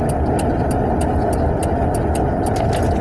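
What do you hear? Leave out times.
Car cabin noise on the move.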